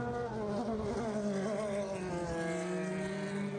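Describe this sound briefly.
Engines of several JAF F4 formula race cars running around the circuit, their notes falling and rising in pitch over and over as they go through the gears.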